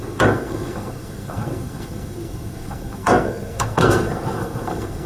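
A few sharp clicks from a small microwave turntable motor and its push-on spade connectors being handled in the fingers: one about half a second in, then three close together around three and a half seconds in.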